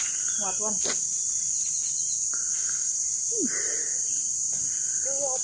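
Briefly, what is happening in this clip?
Steady, high-pitched drone of insects, unbroken and even in level.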